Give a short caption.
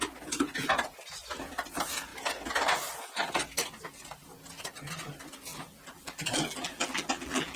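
Irregular clicks, knocks and rustling from hands and tools working the terminal screws and pulling heavy battery cables out of solar inverters.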